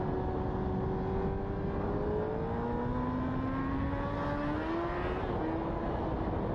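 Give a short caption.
Motorcycle engine accelerating.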